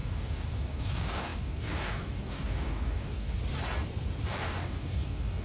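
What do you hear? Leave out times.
A hand sweeping pine needles across a tabletop, in four short rustling swishes, over a steady low rumble of wind on the microphone.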